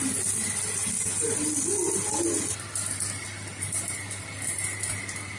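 A dove cooing a few low, short calls about a second in, over a low steady hum.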